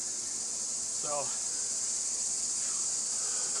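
Steady, high-pitched drone of insects, holding one even pitch.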